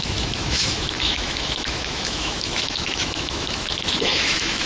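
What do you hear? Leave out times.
Calico cat eating wet canned cat food close to the microphone.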